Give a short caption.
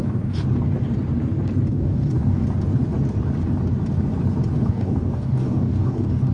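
Car driving steadily along a gravel road, heard from inside the cabin: a constant low rumble of engine and tyres, with a fine crunching hiss from the gravel.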